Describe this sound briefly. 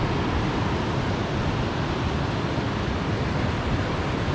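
Mountain stream rushing over rocks.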